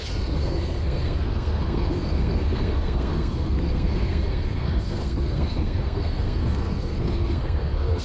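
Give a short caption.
Covered hopper freight cars rolling past: a loud, steady rumble of steel wheels on rail, with irregular clicks.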